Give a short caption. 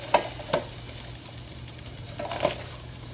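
Kitchen knife scraping and clicking against a stainless steel frying pan as it pries loose a pizza stuck to the pan bottom.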